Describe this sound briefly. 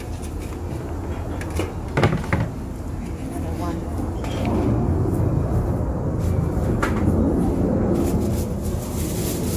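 Handling noises from outdoor food preparation: a few sharp knocks.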